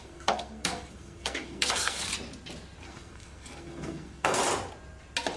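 Plastic cheese molds knocking and scraping against a stainless-steel bowl and tray as moist feta curd is scooped into them. A run of sharp clacks, with two longer scraping rushes, the loudest about four and a half seconds in.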